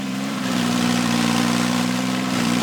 Sound effects > Other mechanisms, engines, machines
Diesel stump grinder in action on 4" to 12" stumps. For all you stump grinder fans, it's a Carlton 4400-4 Turbo Diesel. Rode NTG-3 into an SD Mixpre6.
arborist, landscape, stump, grinder, forestry, stump-grinder